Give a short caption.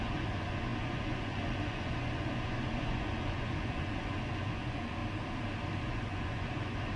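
Steady rush of airflow around a sailplane's canopy and cockpit in gliding flight.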